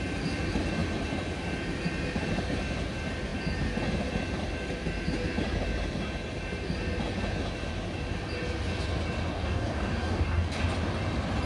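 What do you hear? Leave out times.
Freight train of tank cars rolling past with a steady low rumble.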